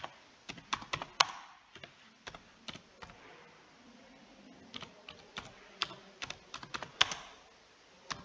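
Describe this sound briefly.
Typing on a computer keyboard: irregular key clicks in uneven runs with short pauses between them.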